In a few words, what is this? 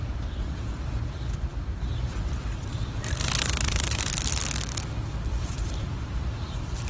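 rustling leaves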